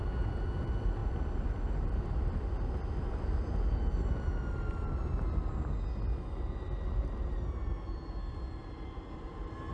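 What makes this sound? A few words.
electric scooter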